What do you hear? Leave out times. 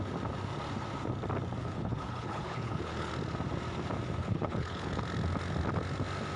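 Continuous road noise from moving vehicles: engine drone and tyre noise with wind buffeting the microphone, and a thin steady whine running through it.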